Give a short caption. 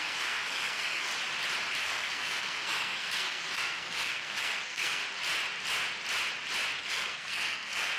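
Concert hall audience applauding.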